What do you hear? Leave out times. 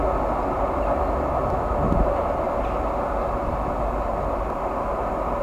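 Locomotive-hauled train running away along the track, its steady rumble and rail noise slowly fading as it recedes.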